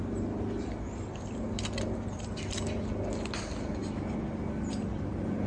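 Gear being handled and rummaged in a haversack: a few short clicks and light rustles over a steady low background hum.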